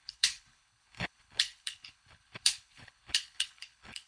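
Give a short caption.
AR-15 hammer and trigger being worked by hand.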